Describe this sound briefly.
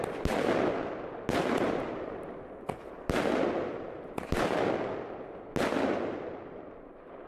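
Blackbox Vogelschreck firework battery firing shot after shot.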